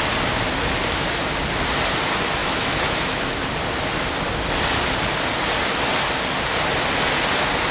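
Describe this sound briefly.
Steady wind rushing and buffeting on the microphone, with a faint steady low hum underneath.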